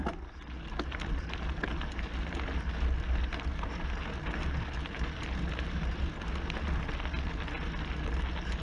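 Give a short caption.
Mountain bike's knobby tyres rolling fast downhill over a gravel track: a steady crunching hiss with scattered clicks of stones.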